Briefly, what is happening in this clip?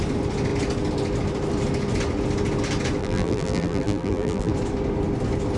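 Cabin noise of a bus travelling at speed along an open road: a steady engine drone with a held hum, over continuous tyre and road noise.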